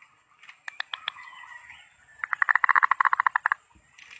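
Zebra dove (perkutut) singing. A few short notes come about half a second in, then a fast, even run of rattling coos lasts just over a second.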